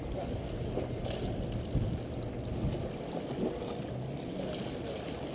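Steady low rush of wind and choppy water lapping against the rocks of a jetty, with a few faint brief knocks.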